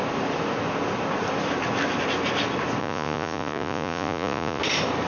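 Pastel stick scratching on pastel board in short, light strokes over a steady room hum, with a louder, sharper stroke near the end.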